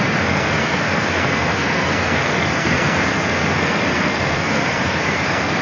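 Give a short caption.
Steady, even rushing roar of a severe storm, with wind and heavy rain sweeping over the scene.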